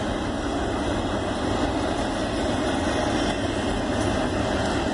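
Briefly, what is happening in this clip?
Norfolk Southern double-stack intermodal freight train rolling past: a steady rumble of wheels on rail from the container cars.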